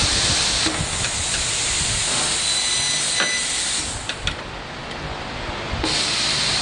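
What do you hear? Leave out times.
Car-O-Liner resistance spot welder joining a replacement steel center pillar, spot weld after spot weld.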